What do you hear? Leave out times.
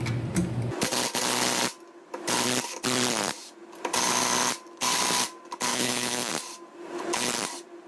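Cordless DeWalt drill fitted with a socket, run in short trigger bursts to back out the engine's sump-cover bolts.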